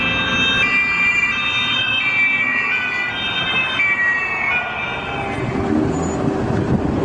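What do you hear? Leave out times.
German police two-tone sirens (Martinshorn) on a convoy, several overlapping as they alternate between two notes.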